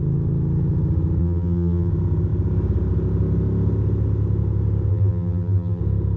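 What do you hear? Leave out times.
2006 Ducati Monster 620's air-cooled L-twin engine running as the motorcycle rides along. The engine note holds steady.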